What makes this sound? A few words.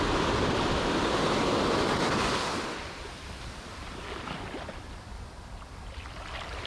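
ocean waves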